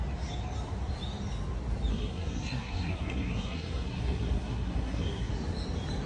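Birds chirping, with a quick run of short repeated chirps about two seconds in, over a steady low rumble of outdoor background noise.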